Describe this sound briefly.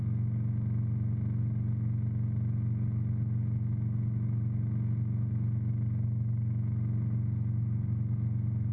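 Single-engine light aircraft's piston engine and propeller droning steadily in flight, heard inside the cockpit, a constant low tone with an overtone above it and no change in pitch.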